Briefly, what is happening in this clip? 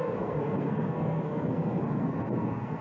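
Distant engine of a V8-swapped Chevrolet Corvair running down the street a couple of blocks off, a low engine note that grows gradually louder as the car comes closer.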